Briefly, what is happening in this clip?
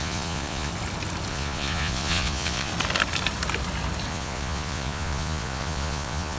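Steady low wind rumble on the microphone, with faint, scattered crunches of gravel under spiked platform high heels.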